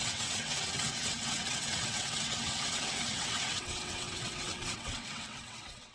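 Food processor motor running at speed, its blade grinding oven-dried, brittle slices into powder with a loud rattling whir. The sound thins about four seconds in, then the motor winds down and stops near the end.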